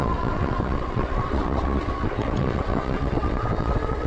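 Wind rushing over the microphone while riding a 750-watt Synch Super Monkey electric bike, with a steady thin whine from its electric motor.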